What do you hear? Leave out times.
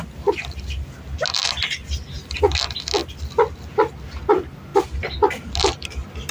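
Caged chukar partridges pecking at grain on the floor: irregular quick taps mixed with short soft clucks.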